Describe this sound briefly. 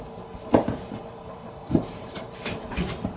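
Several sharp knocks and clacks of a kitchen knife on a plastic cutting board as a piece of fish is sliced and the knife is put down.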